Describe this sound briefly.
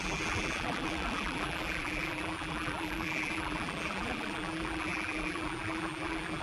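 Jet ski engine running at a steady cruise, with water rushing past.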